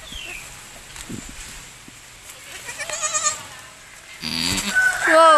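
A goat bleats near the end, a loud call that rises and falls in pitch. Before it there are only faint background sounds.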